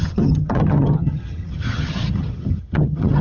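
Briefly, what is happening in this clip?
Irregular splashing and knocking in a canoe while a hooked trevally is played on rod and reel.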